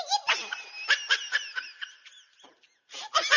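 High-pitched laughter in quick, repeated bursts. It dies away about two and a half seconds in and starts again near the end.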